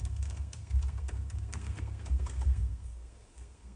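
Typing on a computer keyboard: a quick run of irregular keystrokes that stops about three seconds in.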